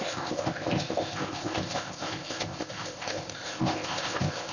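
Wire whisk beating a thick cake batter in a glass bowl: rapid, uneven scraping and clicking strokes, with one louder knock of the whisk against the bowl near the end.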